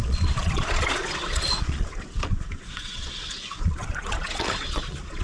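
Wind buffeting the microphone over water lapping against a small boat's hull, with a few sharp clicks in the second half.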